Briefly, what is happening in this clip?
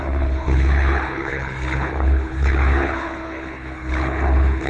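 Goblin 700 radio-controlled helicopter's rotor and drive, manoeuvring with the pitch sweeping up and down.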